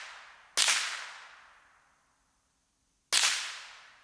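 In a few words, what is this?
rifle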